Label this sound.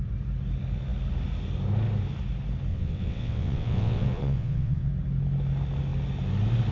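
pickup truck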